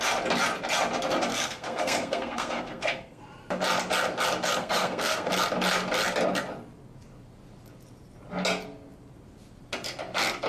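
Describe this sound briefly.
Socket ratchet clicking in quick, even runs as it unthreads a small mounting screw.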